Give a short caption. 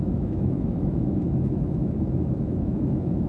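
Steady low rumble of a jet airliner in flight, heard inside the cabin: engine and airflow noise with a faint low hum.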